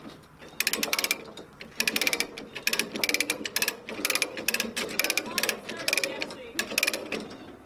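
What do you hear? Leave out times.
Two ratchet chain binders being cranked to tighten tie-down chains, in quick repeated bursts of ratchet clicking.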